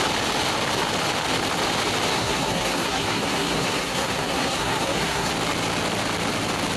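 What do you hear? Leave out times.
Stearman biplane's radial engine and propeller running in flight under heavy wind rush on a wingtip-mounted camera.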